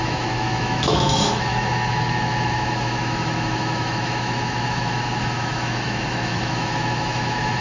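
One short knock about half a second in, from a stainless steel bowl being tapped as sugar is tipped out of it into another steel bowl, over a steady electrical hum.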